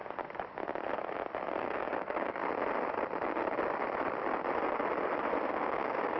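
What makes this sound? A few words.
fireworks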